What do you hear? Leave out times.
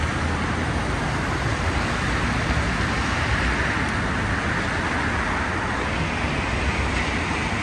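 City street traffic: a steady wash of passing vehicles' engines and tyres, with a constant low rumble underneath.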